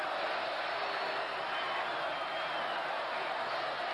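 Football stadium crowd making a steady noise of many voices.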